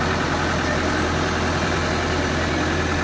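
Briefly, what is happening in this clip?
Diesel engine of an EX60 hydraulic excavator running at a steady speed, a low even hum.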